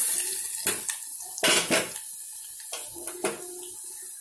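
Metal ladle clinking and scraping against the metal pot of tomato dal as it is stirred: a few separate clinks, the loudest a quick double about two seconds in. At the start, the sizzle of the hot tempering poured into the dal fades away.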